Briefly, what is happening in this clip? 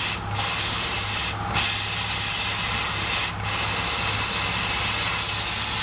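CO2 laser cutting machine cutting 4 mm wood.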